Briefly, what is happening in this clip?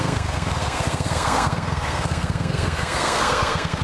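Motorcycle engine running steadily at low road speed, heard close up on the bike, with a rushing noise over it that swells now and then.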